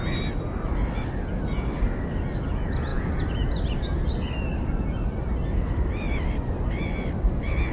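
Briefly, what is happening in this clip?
Many birds calling at once, short chirps and squawks scattered over a steady low rushing noise of wind and water.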